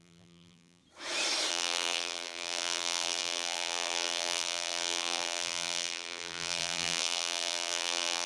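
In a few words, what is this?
leaf blower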